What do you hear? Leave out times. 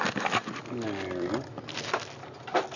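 Foil-wrapped trading-card packs crinkling as hands sort and stack them, with an opened cardboard box being handled; the rustling comes in irregular bursts with short pauses.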